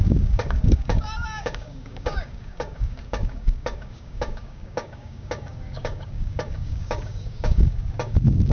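Murmur of spectators talking in the stands, louder near the start and end, with a steady sharp click about twice a second: a marching band's drum stick clicks keeping time as the band files into position.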